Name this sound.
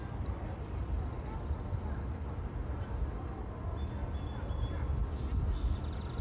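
duckling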